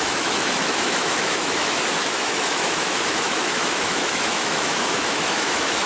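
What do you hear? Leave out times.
A fast, turbulent river rushing and churning over a stone bank: a loud, steady rush of water.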